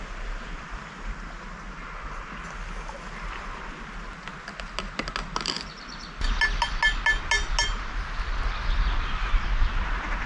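A metal spoon clinking against a cup while coffee is made: a few light taps, then about seven quick ringing clinks in a row just past halfway, over a faint steady outdoor hiss.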